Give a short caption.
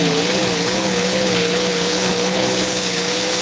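Supercharged engine of a mini-modified pulling tractor running at high revs under load while dragging the sled, its pitch wavering.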